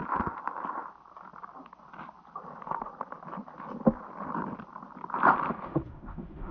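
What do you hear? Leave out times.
Muffled, uneven watery noise heard through an underwater camera housing, with scattered clicks and knocks.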